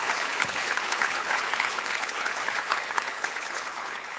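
Audience applauding, a dense patter of many hands clapping that starts to die away near the end.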